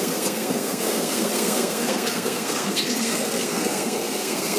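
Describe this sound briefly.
Passenger train running steadily at speed, heard from inside a carriage at an open barred window: a continuous loud rumble and rattle of wheels on rails and the moving coach.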